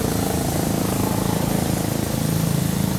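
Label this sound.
engine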